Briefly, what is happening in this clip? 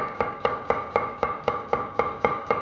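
Global chef's knife thinly slicing cucumber on a wooden cutting board.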